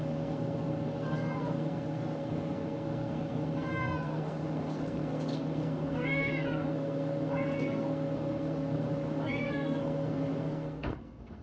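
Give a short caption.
Tabby cat meowing over and over, about eight short meows that each rise and fall in pitch, begging for food while a can of tuna is opened.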